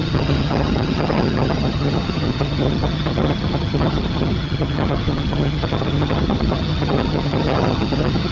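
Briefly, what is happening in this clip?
Airflow rushing over a paraglider pilot's camera microphone in flight, a loud, steady buffeting noise, with a thin, steady high tone held underneath it.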